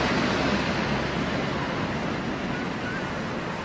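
Boeing 777 airliner on landing approach, its jet engine noise a steady rushing hiss that fades gradually as it passes low overhead.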